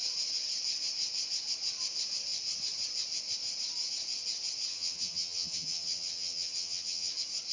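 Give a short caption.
Dense chorus of summer insects: a continuous shrill, rapidly pulsing buzz that holds steady throughout.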